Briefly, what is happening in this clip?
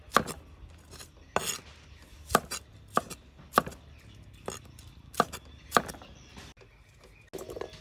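Cleaver chopping green vegetable pieces (looks like cucumber) on a thick round wooden chopping block. About a dozen sharp knocks of the blade on the wood, spaced unevenly with short pauses.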